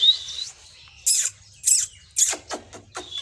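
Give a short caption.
Rose-ringed parakeet giving repeated harsh screeches, with bursts of rapid clicks and a few short gliding, whistle-like calls in between.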